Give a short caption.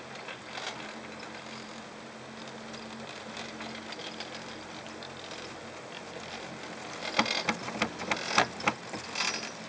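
Pair chairlift in motion: a steady background noise.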